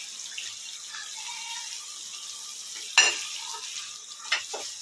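Spiced masala gravy sizzling in a steel kadai as fried colocasia-leaf roll pieces go in and are stirred with a wooden spoon. There is a sharp knock about three seconds in and two lighter knocks a second or so later.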